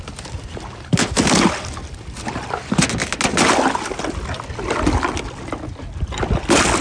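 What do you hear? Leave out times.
Footsteps on thin ice over shallow puddles.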